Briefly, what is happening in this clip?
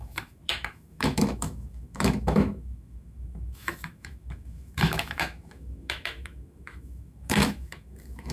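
Toy play-food pieces clacking and knocking against each other and a plastic basket as they are picked up and moved. An irregular string of sharp clicks.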